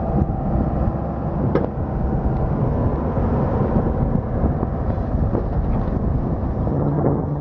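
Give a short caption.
Komatsu PC78-6 compact excavator's diesel engine running steadily with the hydraulics at rest.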